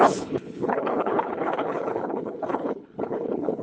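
Wind buffeting the microphone: an uneven rushing that dips briefly about three seconds in.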